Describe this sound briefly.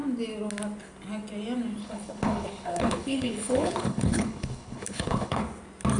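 Glass dishes and a glass lid knocking and clinking on a kitchen counter as they are handled: a few sharp clinks.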